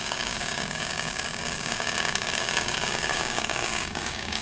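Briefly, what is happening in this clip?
Stick (electrode) arc welding a seam on a shock absorber's tube.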